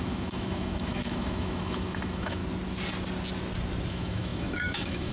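A steady low hum under scattered faint clicks and short ticks, with a sharper double tick about four and a half seconds in.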